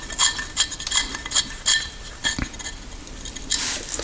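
Light metallic clicks, about two to three a second with a slight ring, as the brass metering nozzle is turned by hand out of a Farmall M carburetor body. A short rustle of handling comes near the end.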